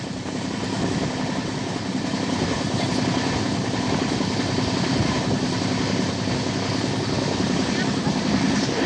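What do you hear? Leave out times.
Running noise of an LHB passenger coach at speed, heard at its open doorway: a steady rumble and rattle of wheels on the rails.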